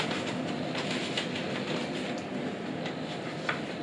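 Light rustling and sliding of a cardboard folder and sticker sheets being handled on a table, a few soft scrapes over a steady background hum.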